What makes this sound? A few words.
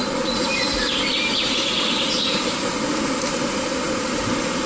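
stream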